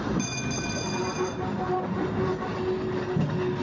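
Volk's Electric Railway car running along the track: a steady electric hum over the rumble of wheels on rail, with a brief high-pitched tone lasting about a second, starting about half a second in.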